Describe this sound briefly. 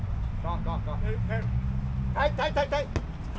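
A volleyball being played on grass: several sharp slaps as players strike the ball with their hands and forearms during a rally, with players' voices and short calls around them. A low steady rumble runs underneath.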